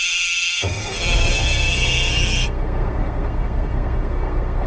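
Truck air horn blowing one steady blast of about two and a half seconds, then cutting off. About a second in, a low steady truck rumble comes in underneath and carries on.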